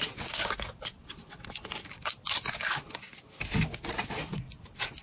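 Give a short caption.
Hands working lure-making materials and small tools: irregular sharp clicks and short scrapes.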